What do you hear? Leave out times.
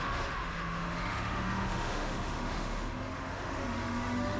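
Race car engine running hard on track, its pitch rising and falling with throttle and gear changes, over steady road and wind noise.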